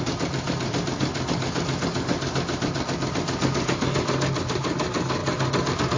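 Home embroidery machine stitching at speed, its needle bar striking in a rapid, even rhythm over a steady motor hum as the hoop carriage moves. This is a test run on a new rotary hook, bobbin case and presser foot, and the machine is running smoothly.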